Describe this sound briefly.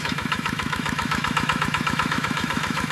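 Single-cylinder diesel engine of a Kubota two-wheel walking tractor running steadily under load while pulling a disc plow through a field, with an even, rapid beat of exhaust pulses.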